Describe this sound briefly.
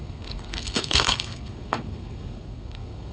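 Clear plastic zip-top bags of resin diamond-painting drills crinkling as they are handled, in scattered short rustles.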